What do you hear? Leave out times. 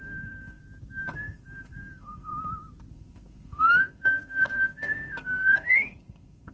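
A person whistling two short phrases of a tune.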